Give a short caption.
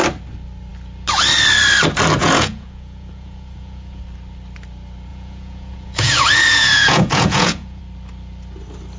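Cordless drill-driver run in five short bursts into the deck's wooden boards, its motor whine dipping in pitch under load. Later there are a few light clicks.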